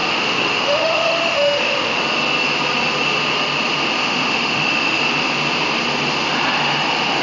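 Aquarium aeration and water pumps running: a loud, steady rushing hiss with a thin high whine and a low hum underneath.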